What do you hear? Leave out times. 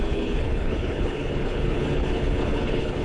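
Motorcycle engine running at road speed under a dense low rumble of wind and road noise.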